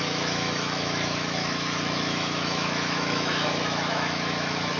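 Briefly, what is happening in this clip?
Pressure washer running steadily, its motor droning under the hiss of the high-pressure spray on a building wall.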